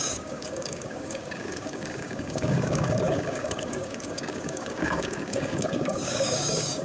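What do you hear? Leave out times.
Underwater sound of a scuba diver breathing through a regulator.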